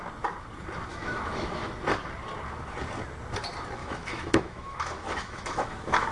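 Roofing work on a shingle roof: irregular knocks, bangs and scrapes from hand tools and shingles, at an uneven pace, the sharpest knock about two thirds of the way in.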